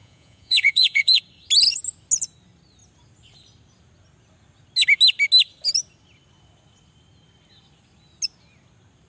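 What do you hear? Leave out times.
Orange-headed thrush singing: about eight short bursts of fast, varied, high warbling phrases.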